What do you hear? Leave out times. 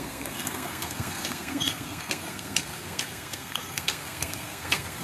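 Mahindra Bolero pickup's engine running as it drives through shallow river water, rising as it comes closer and fading again.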